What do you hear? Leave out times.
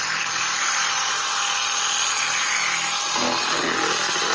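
Electric hand mixer running steadily, its beaters churning thick cream in a plastic tub, with a constant high motor whine and scattered clicks and knocks. The cream is being whipped on the way to butter for Herero cooking oil (omaze wozongombe).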